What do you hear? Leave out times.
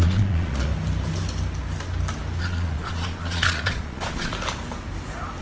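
Light meringue cookies clicking and rattling as they are tipped and shaken out of a clear plastic cup into a glass bowl, with the plastic cup crackling, in scattered bursts.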